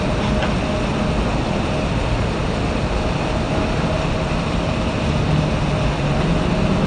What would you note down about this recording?
Construction Yard, Machine rumbling noise, Cicada, 공사장, 굴삭기, 매미